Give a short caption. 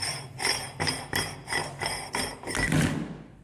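Metal parts of a meat grinder being taken apart by hand.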